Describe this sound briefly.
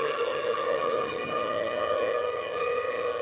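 1960s W.S. Darley Model 2T dual-tone electric civil defense siren sounding a slow wail.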